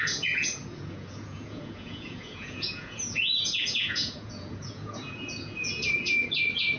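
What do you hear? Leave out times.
Small birds chirping, quietly.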